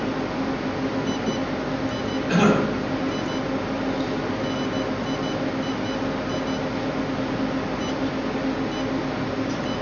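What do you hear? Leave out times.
Nubway CL218 portable cryolipolysis machine running after being switched on, giving a steady mechanical hum with a low tone.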